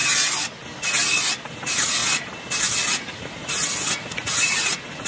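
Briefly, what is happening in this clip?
Table saw ripping thin strips off a wooden board.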